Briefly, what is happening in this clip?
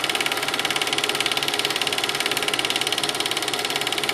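Film projector running with an even, unbroken mechanical rattle.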